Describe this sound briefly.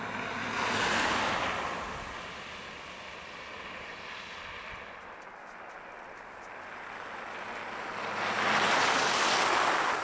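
A 4x4 off-roader driving through mud and puddles on a dirt track, its tyres hissing and splashing.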